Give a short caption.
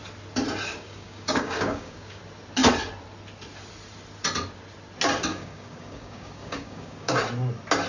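A spatula and spoon scraping and knocking against a nonstick frying pan as shrimp and basil are stir-fried.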